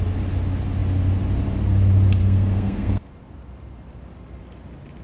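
Street sweeper truck running: a steady low engine hum with a noisy wash over it, swelling slightly before it cuts off abruptly about two and a half seconds in, leaving only a faint steady outdoor background.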